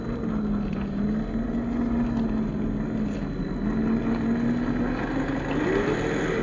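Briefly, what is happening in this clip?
Traxxas TRX4 RC crawler's brushed 550-size 21-turn electric motor and geartrain whining as it drives, the pitch rising and falling with the throttle.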